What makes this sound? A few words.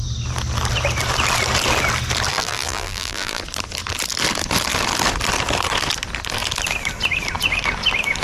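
rustling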